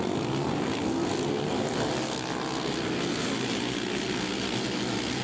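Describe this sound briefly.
Several 650 cc crosskart engines running hard together, their pitches rising and falling as they rev and change gear.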